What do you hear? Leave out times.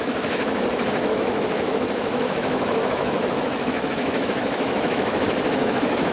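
Steady rumble of a train running along the track, as heard from inside a carriage.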